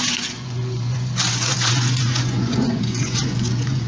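Rustling and crinkling of packaging as a wrapped white sage bundle is handled, loudest about one and a half seconds in, over a steady low hum.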